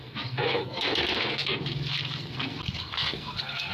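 Goat bleating, one held call in the middle, over scuffling hooves and footsteps and the rustle of an armful of green fodder being carried.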